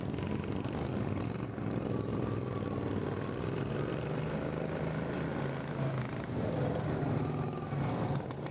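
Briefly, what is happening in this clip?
Several racing lawn tractors' small engines running hard around a dirt track, the engine pitch rising and falling as the mowers pass, slow for the turns and speed up again.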